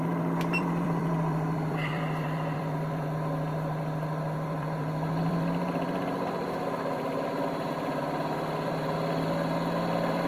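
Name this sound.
pulse motor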